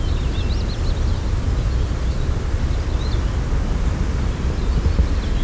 Route Du Capitani, Monferran-Savès, France - lockdown 1 km - noon - angelus rings
recorded during first lockdown, in the field between National 124 and the village (1km from the church was the limit authorized). Zoom H6 capsule xy
2 April 2020, ~12:00